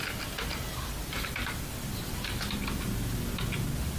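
Computer keyboard typing: scattered, irregular keystrokes, with one sharper, louder key press near the end.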